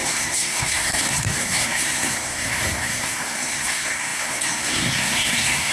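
A plastic ruler being moved and set down on drawing paper on a board: a few light clicks and taps, the sharpest about a second in, over a faint background hiss.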